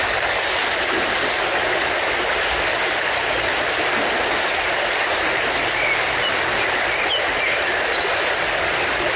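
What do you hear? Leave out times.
River water flowing steadily over the shallows.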